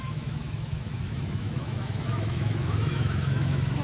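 A steady low motor-like rumble, growing a little louder in the second half.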